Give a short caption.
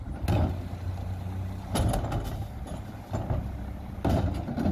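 Mack LE McNeilus rear-loader garbage truck's diesel engine running as it pulls up and stops.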